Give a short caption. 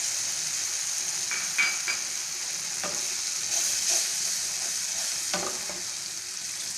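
Tomato and mashed dal sizzling in a nonstick pan as a wooden spatula stirs it. There is a steady hiss throughout.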